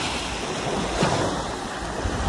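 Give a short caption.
Small sea waves breaking and washing onto a sandy beach.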